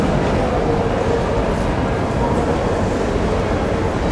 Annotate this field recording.
the city, the country & me: february 18, 2012